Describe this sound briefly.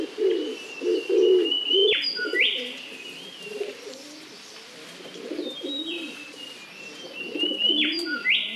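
Pigeons cooing steadily in low, soft notes.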